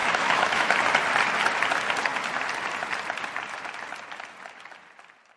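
Large audience applauding, a dense patter of many hands clapping that fades away over the last two seconds.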